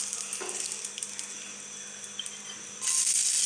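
Hot oil hissing faintly in a kadai with dried red chillies and a bay leaf. About two and a half seconds in, chopped garlic is tipped in and the oil suddenly sizzles loudly.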